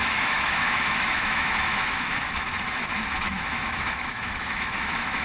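Steady rush of wind over a bike-mounted action camera's microphone, with road-bike tyres humming on asphalt at riding speed.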